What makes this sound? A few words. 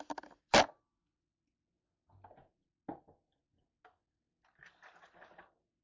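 kitchen sink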